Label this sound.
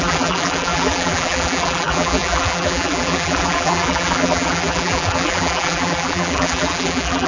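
stream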